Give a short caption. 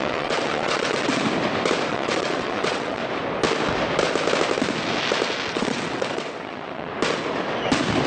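Fireworks display of aerial shells bursting overhead.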